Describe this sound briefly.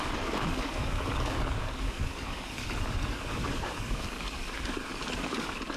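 Wind buffeting the camera microphone while a mountain bike rolls over a dirt trail, with a low uneven rumble from the tyres and a few short knocks as the bike goes over bumps.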